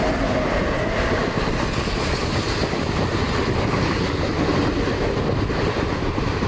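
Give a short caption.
An Indian Railways passenger train hauled by an electric locomotive passing through a station at speed: the steady running noise of its wheels and coaches on the rails.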